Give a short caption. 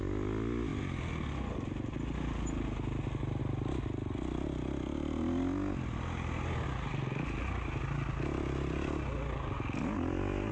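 Husqvarna FC250 single-cylinder four-stroke motocross engine revving hard, its pitch climbing and dropping again and again as the throttle is opened, shifted and closed around the track.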